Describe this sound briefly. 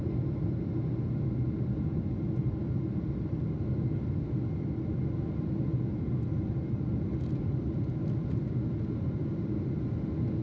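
Airliner cabin noise during descent: the jet's turbofan engines and rushing air make a constant low rumble, with a few faint, steady whining tones above it.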